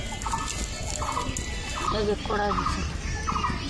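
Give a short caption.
A hen clucking, faint.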